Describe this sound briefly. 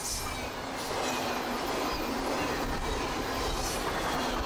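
CSX double-stack intermodal freight train passing close by at speed: steady rumble of steel wheels on rail, with clicking over rail joints and faint high flange squeal.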